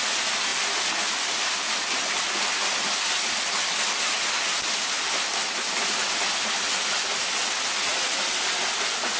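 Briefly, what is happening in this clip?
Water pouring from a flume onto a wooden overshot waterwheel and splashing off its buckets: a steady rush.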